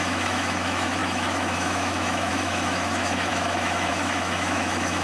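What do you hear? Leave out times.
Heavy engine running steadily at a constant speed, a loud even hum that does not change.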